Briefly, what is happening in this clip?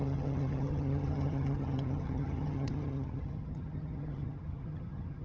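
Inside the cabin of a 1978 Mercedes-Benz 450 SL on the move: its V8 engine runs steadily under road and tyre rumble, fairly quiet for a convertible.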